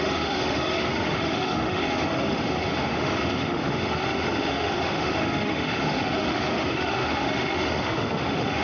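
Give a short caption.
Borewell drilling rig running at full work with a loud, steady machine noise, while a mix of water and rock cuttings gushes out of the hole around the drill pipe: the bore has struck water.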